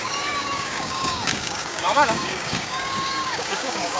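Voices of spectators at the roadside of a children's bike race, with several long, high-pitched calls that fall away at the end and a loud wavering shout about two seconds in.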